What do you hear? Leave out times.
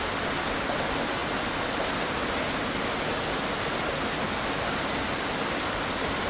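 Steady rain falling.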